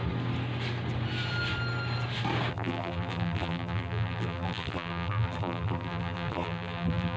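Handling of a computer keyboard and its cable at a desk: about half a dozen sharp plastic knocks and clatters, the loudest near the middle and shortly before the end, over a steady low hum.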